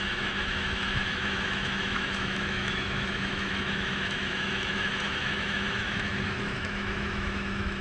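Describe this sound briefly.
Snowmobile engine running at a steady cruise while being ridden.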